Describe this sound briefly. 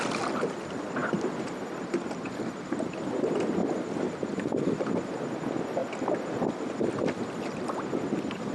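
Water splashing and lapping against a kayak hull as it moves, with scattered light knocks and some wind on the microphone.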